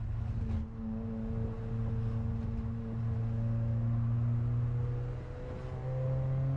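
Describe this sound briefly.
Mini Cooper S R53's supercharged 1.6-litre four-cylinder engine, heard from inside the cabin while driving.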